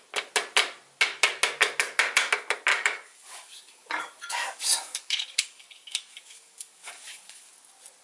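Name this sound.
ratchet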